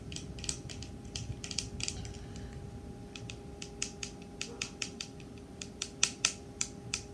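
Light plastic clicks and taps from fingers handling a pair of plastic-framed sunglasses and their tag, scattered at first and then quicker and louder in the second half.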